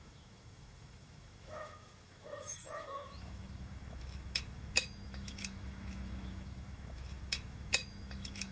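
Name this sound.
center punch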